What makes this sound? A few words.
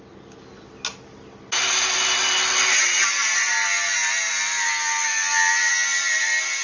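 angle grinder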